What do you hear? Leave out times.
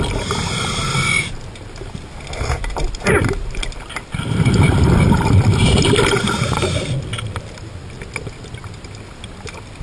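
A diver's underwater breathing.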